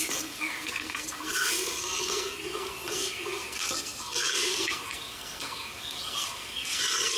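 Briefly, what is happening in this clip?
Red onion and green chillies being cut by hand against a boti, a curved blade fixed on a wooden base: a run of short crisp clicks and taps, with pieces set down on a steel plate.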